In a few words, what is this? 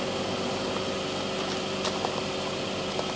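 ambient hum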